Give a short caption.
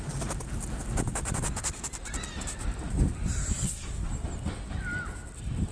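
JR Sagami Line E131-series electric train pulling out of a station.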